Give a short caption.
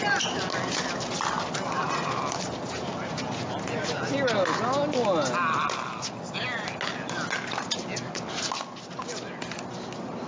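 Pickleball rallies: paddles striking the plastic ball in sharp, hollow pops at irregular intervals, sometimes two or three in quick succession, with voices chattering in the background.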